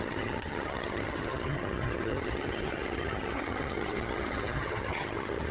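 Riverbank ambience: a steady wash of flowing river water, with wind buffeting the microphone in low gusts and a couple of faint clicks.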